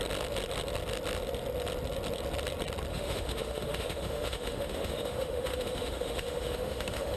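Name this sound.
wind noise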